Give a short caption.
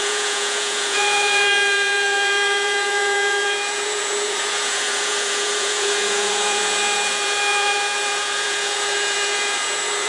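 DeWalt router running at full speed with a steady high whine, its bit biting into oak in several stretches of louder cutting noise. It is routing the lower half of a rounded corner on a 1.25-inch-thick oak tabletop, following the already-routed upper half as its guide.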